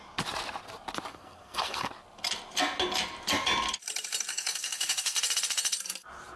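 Metal clinks and knocks as a new tapered roller bearing is pressed onto a differential carrier case in a bottle-jack shop press. About three and a half seconds in comes a run of fast, even metallic ticking lasting about two seconds: the bearing and case being spun under press pressure to make sure the bearing cage turns freely.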